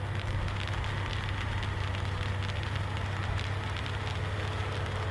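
Dominator PFS054 outdoor waterfall firework, a row of fountains pouring sparks downward, giving a steady hiss with fine crackling, over a steady low hum.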